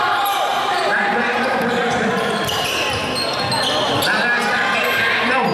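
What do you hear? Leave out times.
Indoor basketball game in an echoing gym: a basketball bouncing on the hardwood floor among the continual calls and chatter of players and spectators.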